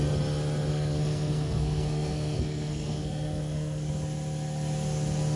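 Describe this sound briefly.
Small outboard motor running at a steady speed, pushing a skiff along, its pitch holding steady, with the noise of water from the wake along the hull.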